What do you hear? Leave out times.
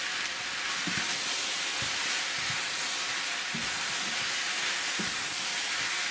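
Chicken and potato pieces sizzling in a very hot wok as they are stir-fried with a spatula, with occasional soft scrapes and knocks from the stirring.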